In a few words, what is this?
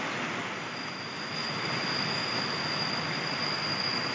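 river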